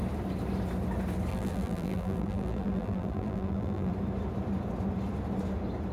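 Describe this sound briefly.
Inside a Nissan Diesel ADG-RA273MAN city bus under way: the diesel engine and drivetrain drone steadily, with road noise and a few short rattles from the cabin fittings.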